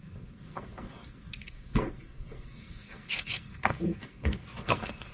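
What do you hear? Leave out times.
Scattered metallic clinks and knocks of hand tools being handled, irregular and spread throughout, with no power tool running.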